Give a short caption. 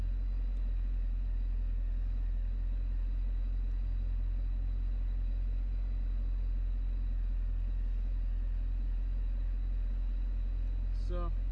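Car engine idling steadily, heard from inside the cabin, with an even low hum.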